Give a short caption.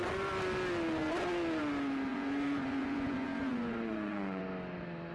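BMW S1000RR inline-four engine heard from onboard, with wind rush, as the bike rolls off the throttle.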